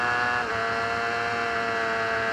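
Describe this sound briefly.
Racing motorcycle engine at high revs under hard riding, heard from the bike itself.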